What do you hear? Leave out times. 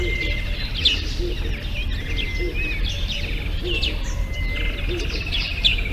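Birdsong chorus: many small birds chirping and trilling.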